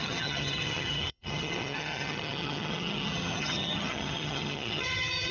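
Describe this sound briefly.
Street noise with many people talking, and vehicle horns honking several times.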